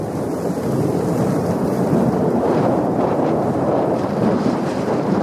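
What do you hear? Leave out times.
Wind rushing over the microphone while skiing downhill, mixed with the hiss of skis running on packed snow, with a few brighter scrapes as the skis turn.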